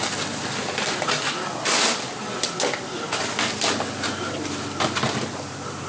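Unpacking handling noise: foam packing blocks being pulled off a plastic-wrapped amplifier, with irregular rustles and scrapes, loudest about two seconds in.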